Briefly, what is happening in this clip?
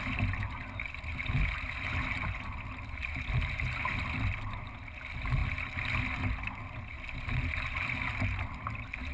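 Single racing scull being rowed, heard from a camera on its deck.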